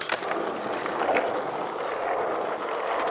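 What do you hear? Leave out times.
Skateboard wheels rolling over the skatepark ground, a steady gritty rumble, broken several times by sharp clacks of the board popping and landing.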